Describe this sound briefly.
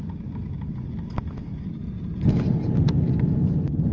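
Airbus A350-900 cabin noise during the climb: a steady low rumble of its Rolls-Royce Trent XWB engines and airflow.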